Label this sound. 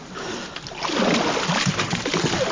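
water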